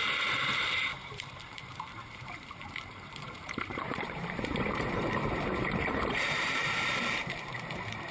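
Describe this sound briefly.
Scuba diver breathing underwater through a regulator.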